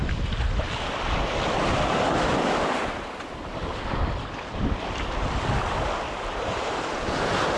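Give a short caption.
Ocean surf washing onto a sandy beach, rising and falling in slow swells, with wind noise on the microphone.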